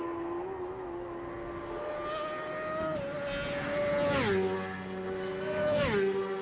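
Racing motorcycles going past at high speed, one after another: a held engine note rises and then drops sharply in pitch as each bike passes, about four and a half seconds in and again about a second and a half later.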